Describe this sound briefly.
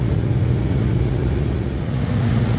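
Small propeller plane's engine and propeller droning steadily, heard from inside the cabin, with slight shifts in tone and level a few times along the way.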